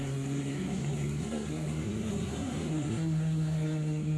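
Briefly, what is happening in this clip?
Kawasaki ZX25R's 249 cc inline-four engine idling steadily through an aftermarket Corse full-system exhaust.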